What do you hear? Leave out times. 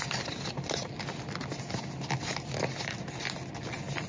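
A creased sheet of origami paper being folded and pinched by hand: irregular crinkling and crackling as the pleats are pressed flat.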